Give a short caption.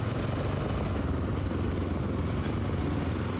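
Motorcycle engine running steadily under way, with heavy rumble on the mic.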